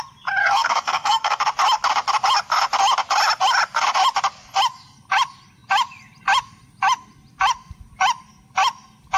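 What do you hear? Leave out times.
White-breasted waterhen (kurowak) calling.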